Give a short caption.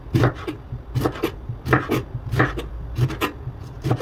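Chef's knife cutting a lemon on a bamboo cutting board.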